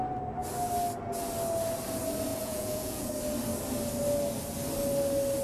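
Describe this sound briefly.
Gravity-feed air spray gun spraying clear coat laced with silver flake.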